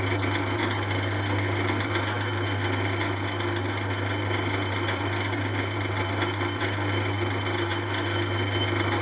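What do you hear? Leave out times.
Small metalworking lathe running steadily, turning a model-engine flywheel while the tool takes a light facing skim across the side of its rim, with a steady hum and a high whine.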